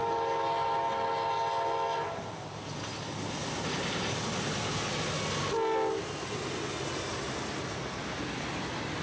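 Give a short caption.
Freight train locomotive horn.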